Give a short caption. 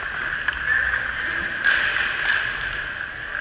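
Inline skate wheels whirring on a plastic sport-court floor, swelling and fading with the skating. A few sharp clacks of sticks and puck come through it.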